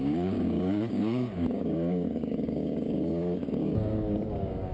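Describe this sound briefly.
Yamaha YZ125's single-cylinder two-stroke engine under hard riding, its pitch climbing and dropping again and again as the throttle is worked and gears are shifted.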